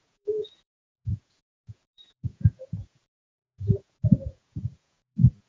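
A series of irregular, muffled low thumps, a dozen or so over a few seconds, with dead silence between them as a call's noise suppression cuts in.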